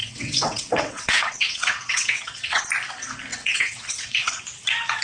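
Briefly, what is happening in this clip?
Metal spoon stirring spice powders into water in a steel bowl, fast and rhythmic: liquid swishing.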